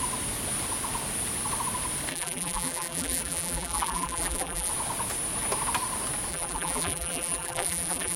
種瓜路, 桃米里, 埔里鎮 - In the bamboo forest edge
In the bamboo forest edge
Zoom H2n MS+XY